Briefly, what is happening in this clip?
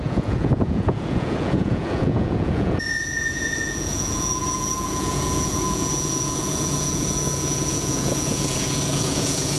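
Double-stack intermodal freight train on a curve with its BNSF diesel locomotives running.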